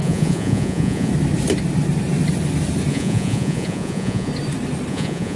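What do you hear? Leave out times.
Lorry's diesel engine running steadily at low revs, heard from inside the cab, slowly getting a little quieter.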